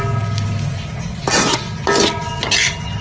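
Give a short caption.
Pork and julienned ginger sizzling in a metal wok while a metal spatula scrapes and knocks against the pan, each strike leaving a brief metallic ring.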